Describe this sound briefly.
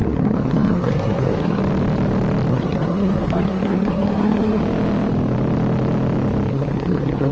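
Ported Suzuki Satria F150's single-cylinder four-stroke engine running through a very loud road-race exhaust while riding, its pitch climbing and dropping several times with throttle and gear changes. Wind rushes over the microphone.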